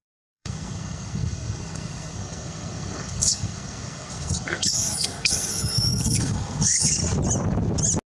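Baby macaque giving a series of short, high-pitched squeals: distress screams while an adult monkey pins and handles it. The squeals start about three seconds in and come thickest near the end, over a steady rumble of wind on the microphone.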